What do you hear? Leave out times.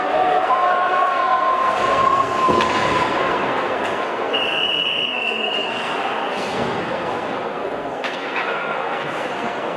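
Ice hockey play in a rink: sticks and the puck clack and thud against the boards while voices shout.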